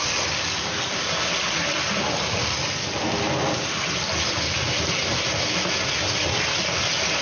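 Kitchen tap running steadily through a fine-mesh strainer of sushi rice and splashing into a stainless steel sink: the rice being rinsed to wash off its surface starch.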